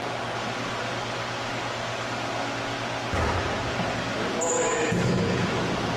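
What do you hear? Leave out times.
Three thumps of a volleyball on the hardwood gym floor.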